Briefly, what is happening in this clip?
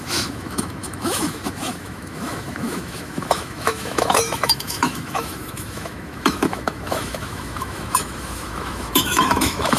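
Stainless steel camping cups, a plastic food container and a moka pot being set down on a folding aluminium camp table: a dozen or so separate clinks and knocks.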